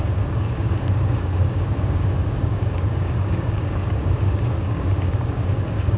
Lithuania, Nemeiksciai, the dam
another eksperimental recording of the dam: conventional microphones, hydrophone and contact mic on the ant nest - all recorded at the same time and mixed together